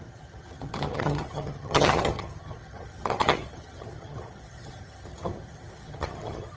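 A large plastic silage drum lying on its side being shifted and worked by hand, giving several scraping rubs and hollow knocks on the plastic. The loudest comes about one and a half seconds in, another about three seconds in, and fainter ones follow later.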